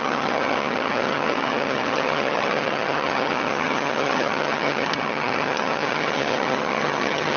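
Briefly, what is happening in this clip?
Engine of a truck-mounted crane running steadily while the crane holds a soldier on a rope: a constant hum under an even rush of noise, with a few faint clicks.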